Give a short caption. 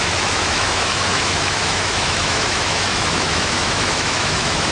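Heavy rain and hail pouring down in a steady, loud downpour, with a faint low hum underneath.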